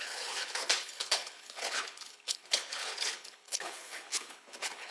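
Cardboard shipping box being opened by hand: flaps and cardboard scraping and rustling, broken by several sharp clicks and knocks.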